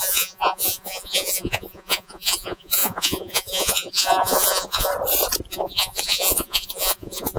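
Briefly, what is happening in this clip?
Close-miked chewing of food, a dense run of sharp mouth clicks.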